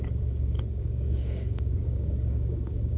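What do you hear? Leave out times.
A person chewing a bite of buttermilk biscuit dipped in gravy, with soft mouth and bite sounds, over a steady low hum.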